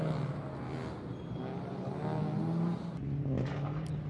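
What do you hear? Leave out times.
Subaru Impreza WRX STI rally car's turbocharged flat-four boxer engine revving hard under acceleration. Its pitch climbs and drops back again and again at the gear changes.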